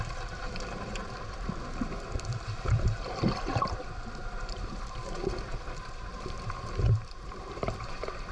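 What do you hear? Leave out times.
Underwater ambience picked up by a submerged camera: a steady low rumble and hum, with gurgling water and a few dull thumps.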